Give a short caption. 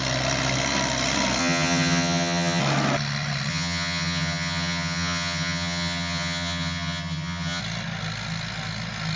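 Kubota M7040 tractor's four-cylinder diesel engine running steadily under load while it pulls a disc plough through dry soil.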